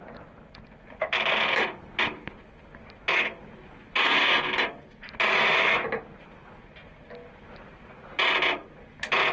Sail boat Boom squeaking (contact mic)
Boom of a sail boat squeaking during navigation, recorded with a contact microphone.
Mono, contact mic (JrF)
boat, boom, contact-mic, field-recording, navigation, sail-boat, sailing, sea, squeaking